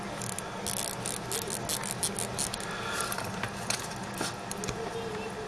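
Small sharp clicks from a Vostok Amphibia mechanical watch's crown being turned by hand: a quick run of clicks, then a few scattered ones, over a steady low hum.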